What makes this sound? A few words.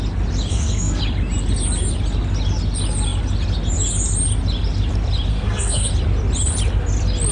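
bird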